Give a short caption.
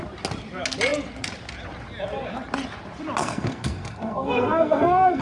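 Dek hockey play: frequent sharp clacks of sticks striking the ball and each other on the rink.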